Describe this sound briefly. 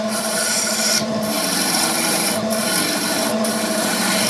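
A BURT wood lathe running with a steady motor hum while a hand-held turning chisel cuts into a spinning wood blank, making a continuous uneven scraping of the tool shaving the wood.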